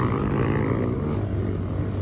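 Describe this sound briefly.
Several motorcycle engines running as the bikes ride along a dirt trail, the engine pitch rising and falling with the throttle.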